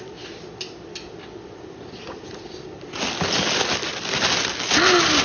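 Packing material crinkling and rustling as hands dig through an opened mail-order box, starting about three seconds in after a few faint taps.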